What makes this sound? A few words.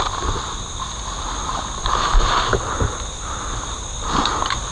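airsoft gun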